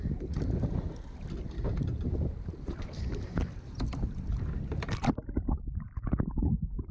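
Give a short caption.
Wind buffeting the microphone over choppy water from a boat, with uneven knocks and water slaps.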